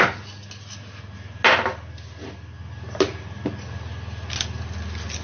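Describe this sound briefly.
Small metal spoon clinking and scraping against a plastic mixing bowl while scooping thick whipped cream mixture, with a few sharp clicks.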